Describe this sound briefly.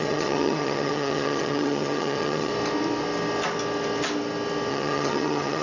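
Surface grinder running, its wheel grinding a hardened tool-steel cam follower under a flood of coolant.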